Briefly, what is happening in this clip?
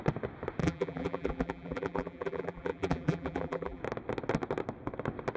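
Fireworks display.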